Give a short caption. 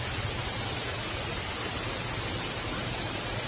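Compressed air blasting out of the air tank drain valve of a Hino Profia F20C transit mixer truck, held open by hand to purge water from the tank.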